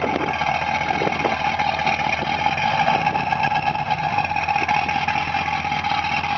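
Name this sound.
car engine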